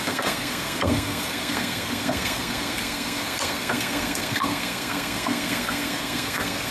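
A few faint, scattered clicks and knocks as a protein skimmer is fitted down into an aquarium's back chamber, over a low steady hum.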